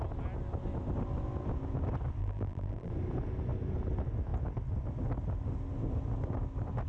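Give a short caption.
A boat under way on a lake: its motor running steadily under heavy wind buffeting on the microphone.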